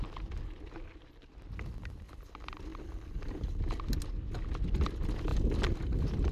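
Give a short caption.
Mountain bike riding fast down a dirt forest trail: tyres rolling over dirt and roots, with the bike's chain and parts rattling and clicking over bumps, under a low rumble of wind buffeting the camera's microphone.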